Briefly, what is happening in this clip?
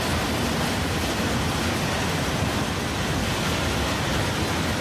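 Machinery of an almond cracking, sieving and shell-separating line running: a loud, steady, even mechanical noise with no distinct knocks or rhythm.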